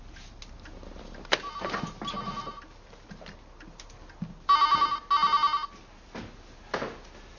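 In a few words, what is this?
telephone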